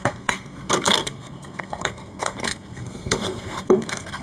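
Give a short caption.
Plastic back cover and battery of a Samsung Galaxy S II T989 phone being handled to take the battery out. There are many sharp, irregular clicks and snaps, with a few short scratchy rubs of fingers on plastic.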